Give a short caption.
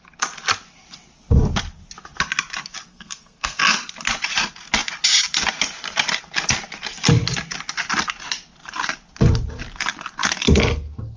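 Hard plastic clamshell blister packaging being handled and cut open with scissors.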